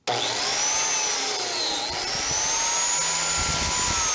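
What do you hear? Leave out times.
Benchtop jointer running and planing the edge of a wooden chair-seat board.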